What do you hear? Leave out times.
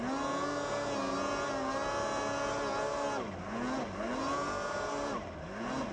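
Snowmobile engine revving up and down as the sled is ridden through snow, heard up close from the front bumper.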